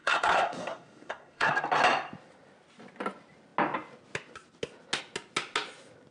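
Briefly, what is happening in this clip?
Clatter and knocks of a Thermomix's stainless-steel mixing bowl and lid being handled as the bowl is taken out and emptied of chopped parmesan.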